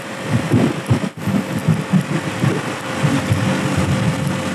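50cc moped running at cruising speed, its small engine under a rush of riding wind that buffets the microphone in irregular gusts.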